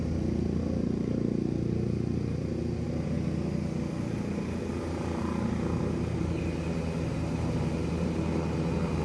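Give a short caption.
Helicopter taking off and climbing away. Its rotor and engine noise runs steadily and loudly, with slow swells in loudness.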